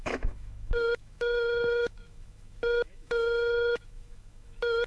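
Telephone handset clicks on the cradle, then a repeating dial tone in a short–long pattern, a short beep followed by a longer one about every two seconds, three times over: the line is ready for the next number to be dialled.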